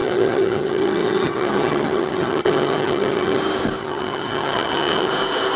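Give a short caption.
Twin General Electric F404 jet engines of an F/A-18 Hornet running at taxi power, heard from inside the cockpit as a steady hum with a loud hiss.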